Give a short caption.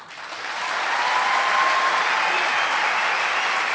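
The last loud stroke of a daf frame-drum ensemble rings and dies away.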